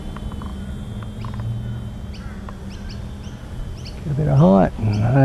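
Small birds chirping in short, repeated high notes, over a faint steady high whine from a distant model aircraft's electric motor.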